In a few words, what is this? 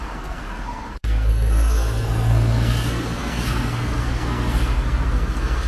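road traffic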